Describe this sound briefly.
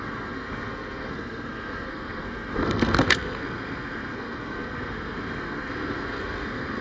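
Steady engine and road noise of a moving car heard from inside the cabin.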